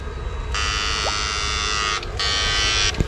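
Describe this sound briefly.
Battery-powered backpack electrofishing unit giving off a steady, many-toned electrical buzz while its rods are in the water. The buzz cuts out briefly again and again as the current is switched off and on.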